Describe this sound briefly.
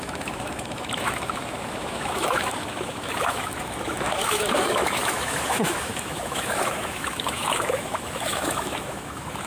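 Water lapping and splashing against a small boat.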